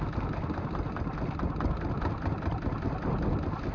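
Kubota diesel engine of a small outrigger fishing boat idling steadily.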